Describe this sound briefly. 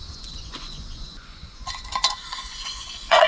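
Metal clinks and a ringing clank as a metal mug is lifted off an S-hook on a metal hanging rack.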